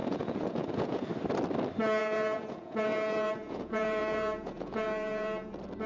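A loud rush of wind and sea noise, then a ship's horn sounds five short blasts about a second apart, each a single steady tone. Five short blasts is the danger or doubt signal that a ship sounds at another vessel whose intentions are unclear.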